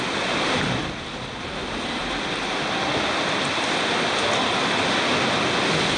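Seawater surging and washing against the rock inside a sea cave, a steady rushing noise, with one brief knock just after the start.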